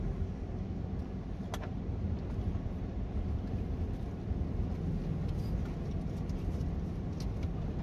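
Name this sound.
truck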